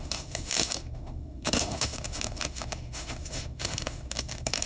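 Soft clear plastic card sleeve crinkling and rustling as a trading card is slid into it. A run of small crackles and taps, with a louder rustle about a second in.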